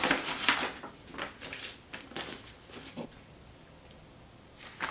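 Paper rustling and crackling as envelopes and documents are handled, busiest in the first second, then a few small rustles and clicks dying away to quiet.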